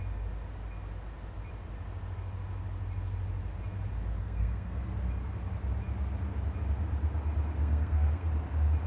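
Diesel freight locomotive approaching out of sight, its low engine rumble growing steadily louder.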